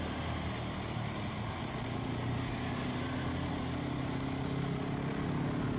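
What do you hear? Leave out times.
Steady hum and whine of airliner jet engines at low taxi thrust.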